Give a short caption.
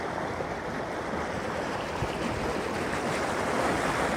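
A heavy stream of water gushing from a pipe outlet into a concrete tank, pumped by a solar-powered tube well.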